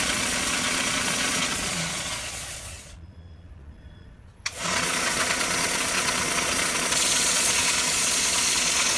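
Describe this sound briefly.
Half-horsepower bench belt grinder running, a steel blade being ground on its sanding belt: steady motor hum with belt hiss and scraping.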